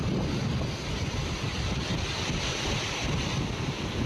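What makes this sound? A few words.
ocean waves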